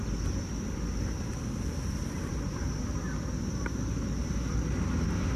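Airbus A320 jet engines at taxi idle: a steady low rumble, with a steady high-pitched whine over it. One brief click about three and a half seconds in.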